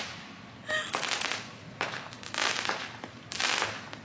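Consumer fireworks going off in the neighbourhood: four bursts of bangs and crackle spread over a few seconds, each dying away within about half a second.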